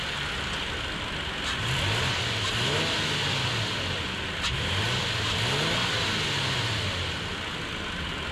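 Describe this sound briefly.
Toyota Tacoma V6 engine running with the hood open, revved up and back down several times.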